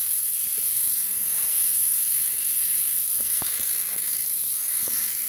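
Compressed air hissing steadily from an air compressor's nozzle, with a few light clicks about three and a half and five seconds in.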